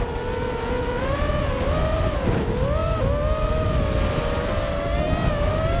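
FPV racing quadcopter's motors and propellers whining, the pitch wavering up and down with throttle and dipping sharply near the end. A rumble of wind buffets the drone's onboard camera underneath.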